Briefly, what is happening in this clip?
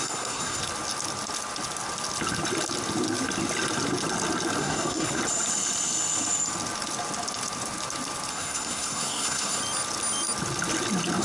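Scuba breathing heard underwater through a regulator.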